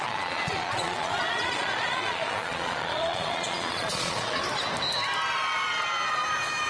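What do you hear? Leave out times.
Busy indoor volleyball tournament hall: a constant mix of many voices from players and spectators on the courts, with volleyball strikes and bounces and sneaker squeaks on the sport-court floor, echoing in the large hall.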